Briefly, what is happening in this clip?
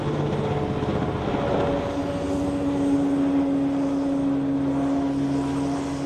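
X-49A SpeedHawk compound helicopter flying past, its rotor and ducted tail propeller giving a rumble with a steady hum.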